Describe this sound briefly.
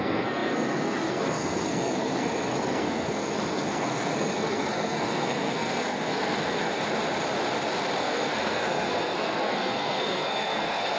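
Airbus A380's jet engines running at taxi power: a steady rushing noise with thin, faint whines that come and go.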